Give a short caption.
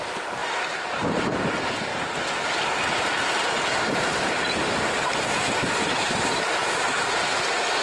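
SNCF 241P 4-8-2 Mountain-type steam locomotive approaching and rolling past.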